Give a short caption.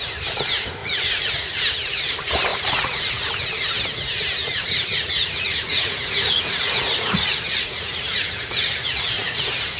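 A nesting colony of cliff swallows calling nonstop: a dense chatter of many overlapping short, high, falling chirps, with a few sharp clicks among them.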